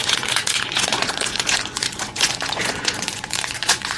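Foil wrapper of a trading-card pack crinkling and crackling in the hands as it is worked open, in many small irregular crackles.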